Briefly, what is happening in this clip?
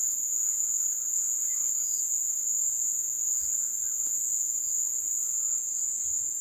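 Chorus of crickets: a steady, high-pitched trill that never breaks.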